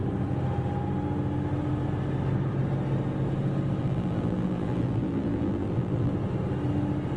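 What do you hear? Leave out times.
KiHa 127 series diesel railcar under way, its diesel engine note rising.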